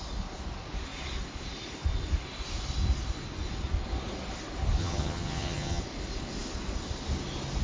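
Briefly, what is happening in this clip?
Boeing 747-8F freighter's four GEnx-2B turbofans running at low taxi power.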